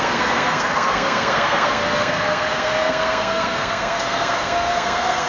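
Electric articulated tram running along street track, its traction motors giving a whine that rises slowly as it picks up speed, over steady rolling noise.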